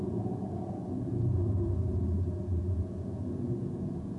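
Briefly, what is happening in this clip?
A low, droning rumble with sustained deep tones from the soundtrack of a projected video artwork playing in the hall.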